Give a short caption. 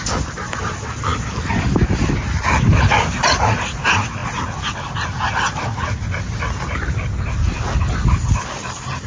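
XL American Bully dogs and puppies play-wrestling on grass: panting, scuffling and short dog noises, uneven in loudness.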